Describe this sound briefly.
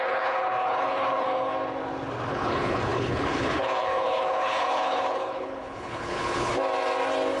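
Canadian Pacific diesel locomotive's air horn blowing the grade-crossing signal: two long blasts, one short and a final long one, each a chord of several tones. The pitch slides down during the last blast as the train passes, and the rumble of the train rolling on the rails fills the gaps.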